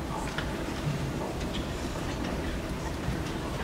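Hushed auditorium ambience: a steady low room rumble with scattered faint clicks and rustles while the band waits to start.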